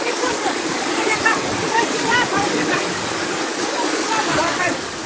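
Muddy floodwater rushing steadily over the ground in a flash flood, with faint voices in the background.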